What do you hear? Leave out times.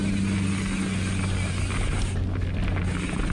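Mountain bike rolling along a trail: a steady low hum from the tyres.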